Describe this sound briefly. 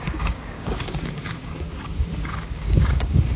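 Horse cantering under a rider on a sand arena.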